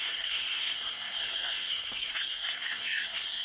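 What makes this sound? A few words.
radio receiver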